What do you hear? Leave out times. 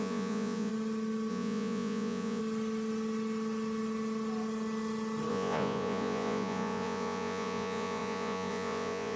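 Hydraulic wood-chip bagging baler running, its electric motor and hydraulic pump giving a steady, loud hum.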